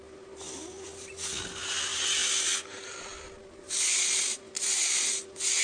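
Heavy breathing close to the microphone as a man strains through a muscle-flexing pose: one longer hissing breath, then three short, hard exhales in quick succession near the end.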